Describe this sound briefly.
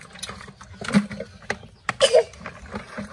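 Water splashing and dripping over a plastic toy dump truck as it is washed by hand, with scattered small knocks.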